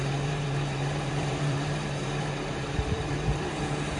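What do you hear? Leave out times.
A motor running at a steady speed.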